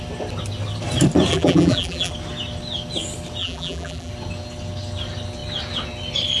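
Baby chicks peeping in a box: a run of short, high, falling peeps, about two a second. A couple of sharp knocks come about one and a half seconds in.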